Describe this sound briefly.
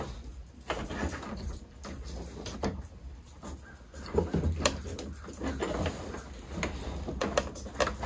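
Hands working wires and a plastic electrical connector: scattered small clicks, taps and rustles over a steady low hum.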